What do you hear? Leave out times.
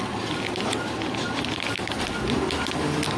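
Scattered short clicks and crackles of things being handled close to the microphone, as when packing food to take along.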